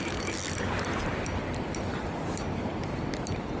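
Spinning reel being cranked against a heavy hooked salmon, its mechanism giving scattered sharp clicks, over the steady rush of river water.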